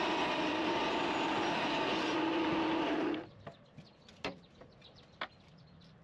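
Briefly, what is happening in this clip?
Mini lathe running with a steady motor and gear whine.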